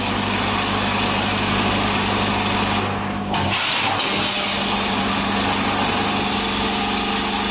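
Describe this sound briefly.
Salt weighing-and-filling packing machine running with a loud, steady motor drone and hum.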